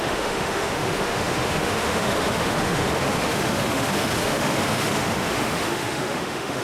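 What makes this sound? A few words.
sea water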